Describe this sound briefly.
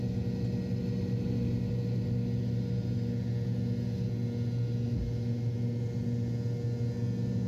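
McDonnell Douglas MD-83's rear-mounted Pratt & Whitney JT8D-219 turbofan at takeoff power, heard from inside the cabin right beside the engine: a loud, steady drone with a strong low hum through the takeoff roll and liftoff.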